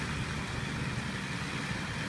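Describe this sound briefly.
Contec Omega 450 single-disc floor grinder running steadily, its disc grinding carpet glue and filler off a mastic asphalt floor.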